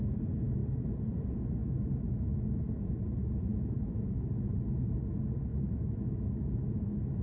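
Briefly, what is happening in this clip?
Steady low rumble of a jet airliner's engines and airflow heard inside the cabin from a window seat, during the descent.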